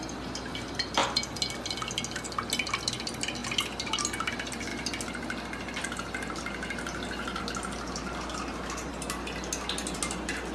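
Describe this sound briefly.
Cooking oil poured from a plastic bottle into a metal kadai, trickling and dripping, with scattered small clicks and taps.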